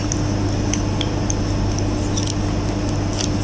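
Small, scattered plastic clicks and taps from TWS i12 wireless earbuds being handled and fitted into their plastic charging case, over a steady low hum.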